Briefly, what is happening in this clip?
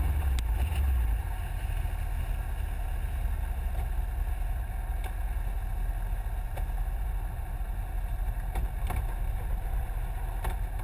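2013 Honda CBR500R's parallel-twin engine through a Two Brothers aftermarket exhaust: it eases off early.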